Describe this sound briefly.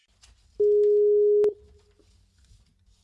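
Skype call ringing tone.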